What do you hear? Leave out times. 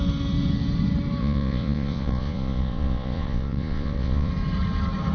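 Radio-controlled speedboat's motor whining at high speed over a constant low rumble.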